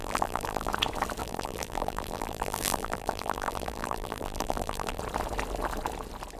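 Hot pot broth boiling in a steady stream of bubbling and small pops, fading out near the end.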